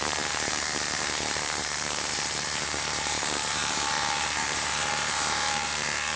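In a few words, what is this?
impact driver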